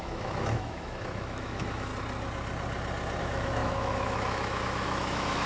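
A 4BT Cummins four-cylinder turbo diesel idling steadily at a low idle, its idle speed freshly turned down, heard from inside the truck's cab.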